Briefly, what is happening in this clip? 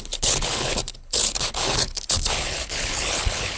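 Velcro hook-and-loop strips being peeled apart in long pulls: a dense ripping made of many close-packed clicks, with brief breaks between pulls.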